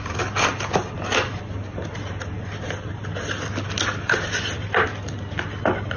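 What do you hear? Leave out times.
Card stock being handled: faint scattered taps and rustles as glued flaps of a paper box are folded down and pressed in place, over a low steady hum.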